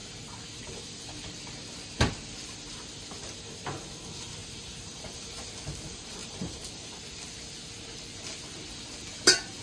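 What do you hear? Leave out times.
Kitchenware being handled.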